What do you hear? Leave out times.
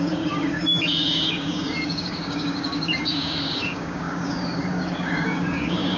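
Wild birds calling at a pond, with many short high falling calls repeated throughout.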